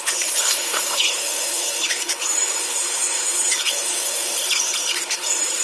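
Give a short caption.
Polaroid Hi-Print 2x3 pocket dye-sublimation printer running a colour pass, its feed motor whirring as the paper moves out and back in. The whirr carries a steady high whine, with several short swooping chirps as the motor changes speed.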